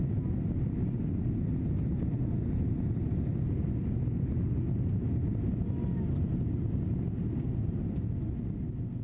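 Steady roar of jet engines and airflow heard inside the cabin of a Boeing 787 Dreamliner airliner in flight, fading out near the end.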